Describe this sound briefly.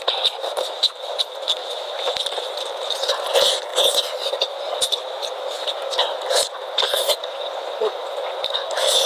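Close-miked eating sounds: wet chewing and mouth noises mixed with the crinkle of plastic gloves and sauce-coated food being pulled apart by hand, a dense run of short clicks and smacks.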